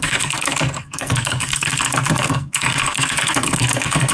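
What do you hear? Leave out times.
Computer keyboard typing.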